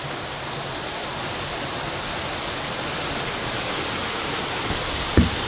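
Steady rushing of a waterfall, growing slightly louder, with a single short knock near the end.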